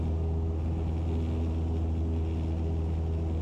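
Cessna 172's piston engine and propeller droning steadily at climb power, heard inside the cockpit as a deep, even hum with steady overtones.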